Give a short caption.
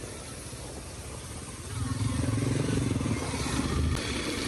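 Motorcycle engine running while riding.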